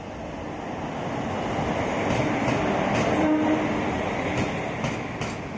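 Express passenger train running into a station: a steady rumble of coaches that swells to its loudest about halfway through and then eases, with sharp clicks of wheels crossing rail joints in the second half.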